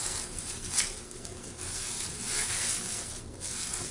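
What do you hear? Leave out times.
Thin plastic bag crinkling and rustling in irregular bursts as a cat moves its head around inside it.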